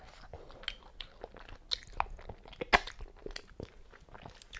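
Close-miked eating: a person chewing a mouthful of fufu and okra-ogbono soup, with wet lip smacks and mouth clicks, one sharper click about three seconds in.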